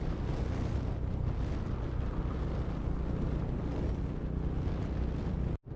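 Wind rushing over the microphone on a motorcycle at highway speed, with the engine's steady low drone underneath. The sound cuts out for an instant near the end, then resumes with the engine hum more prominent.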